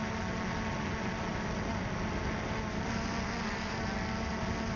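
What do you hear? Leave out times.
DJI Phantom 2 quadcopter's electric motors and propellers whining steadily, the pitch wavering up and down with the throttle, heard close up from a camera mounted on the drone itself.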